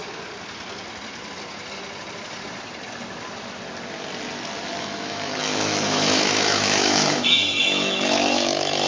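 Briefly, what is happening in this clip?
Road traffic going past, swelling and fading as vehicles pass.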